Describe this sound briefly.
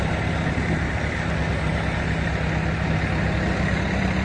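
Diesel tractor engine running steadily at an even pitch and constant loudness.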